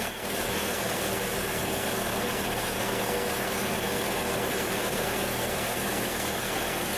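John Deere 2720 compact tractor's three-cylinder diesel running steadily while its front-mounted 60-inch rotary broom sweeps slush off the road, with a constant rushing of the brush. The sound cuts off suddenly near the end.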